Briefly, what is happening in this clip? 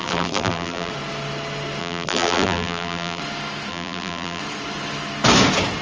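Rear-loader garbage truck running stationary with a steady low hum, while its rear cart tipper lifts and dumps wheeled carts into the hopper.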